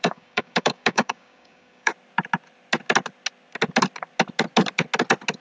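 Computer keyboard keys being typed, quick clicks in irregular runs with short pauses between words, the densest run in the second half.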